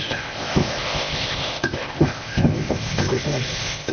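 Marinated chicken pieces and onions sizzling in hot groundnut oil, stirred in the pan with repeated scraping strokes, as the chicken half-cooks and releases its water.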